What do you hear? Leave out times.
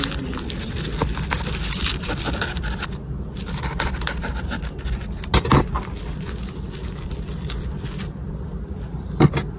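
Cling film crinkling and scraping as a knife cuts through a film-wrapped folded rice ball, with scattered faint clicks.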